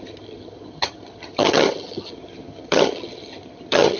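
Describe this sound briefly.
Rifle shots fired from a ship's deck.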